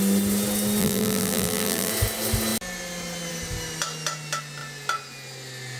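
Small electric spice grinder running with a jar of whole spices, a coarse grind, then switched off about two and a half seconds in. Its motor hum falls in pitch as it winds down, with a few sharp clicks.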